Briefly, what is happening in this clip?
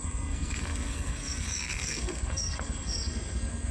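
A steady low rumble under a steady high insect drone.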